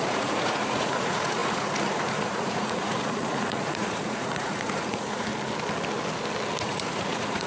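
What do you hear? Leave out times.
HO-scale model train car rolling along the track with a steady hiss and rumble.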